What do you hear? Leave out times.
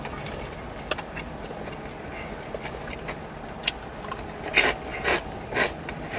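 Potato chip being bitten and chewed close to the microphone.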